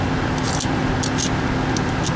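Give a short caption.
Small steel hex nuts and a nut driver clicking and clinking against Thonkiconn jack threads and the metal front panel as the nuts are fitted and turned down by hand. The clicks come irregularly, over a steady faint hum.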